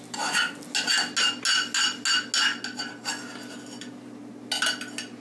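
A knife sawing through a crisp, panini-pressed grilled cheese sandwich on a paper plate: about nine quick scraping strokes in two seconds, then a shorter burst about five seconds in.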